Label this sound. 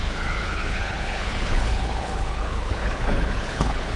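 sliding door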